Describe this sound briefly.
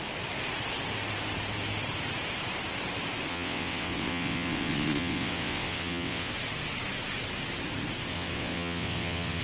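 Torrential rain pouring steadily onto the street and pavement, a dense, even hiss. Passing road traffic sounds low underneath at times during the first two-thirds.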